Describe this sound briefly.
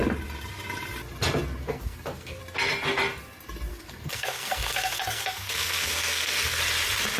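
Sliced sausages sizzling in a hot nonstick frying pan, stirred with a wooden spatula, with knocks and scrapes of the spatula and pot against the pan.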